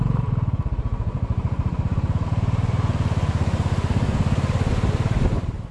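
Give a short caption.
Motorcycle engine running at low speed, with the rushing of water cascading over stone walls and across the road growing louder.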